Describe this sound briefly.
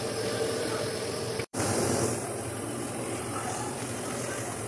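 Eggs sizzling in a hot frying pan as they are stirred and scrambled with a spatula, a steady hiss over a low hum.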